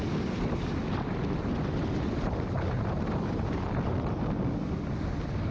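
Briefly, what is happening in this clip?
Polaris 400 ATV engine running steadily at close range while riding, mixed with wind buffeting the microphone.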